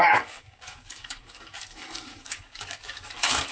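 A short exclamation, then faint crinkling and rustling of a thin plastic bag being pulled open by hand, with a louder rustle near the end.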